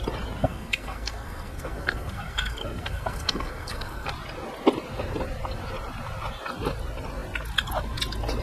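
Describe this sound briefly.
Close-miked chewing of a mouthful of rice and vegetable curry eaten by hand, with many small sharp clicks scattered throughout.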